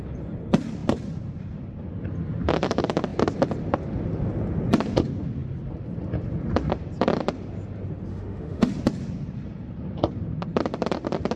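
Aerial firework shells bursting in a display: a series of sharp bangs, some single and some in quick runs of small pops, every second or two over a constant low rumble.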